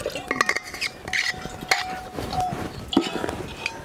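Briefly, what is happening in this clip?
Water poured from a plastic bottle into a black camp pot, splashing as the pot fills, with clicks and knocks as the bottle and pot are handled.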